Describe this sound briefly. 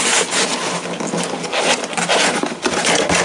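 Cardboard box being opened by hand: the lid and flaps sliding and scraping against the box, with a few light knocks.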